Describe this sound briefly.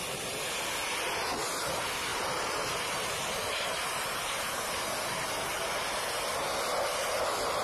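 Pressure washer wand spraying a high-pressure jet of water into a car engine bay, a loud steady hiss of spray rinsing off degreaser.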